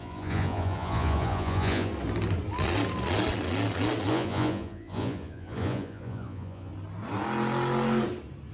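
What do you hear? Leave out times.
Monster truck engine revving hard, its pitch climbing and dropping again and again as the truck is driven through a freestyle run.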